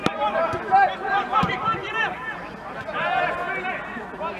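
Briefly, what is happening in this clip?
Several voices of footballers calling out and talking over one another during play, with background chatter.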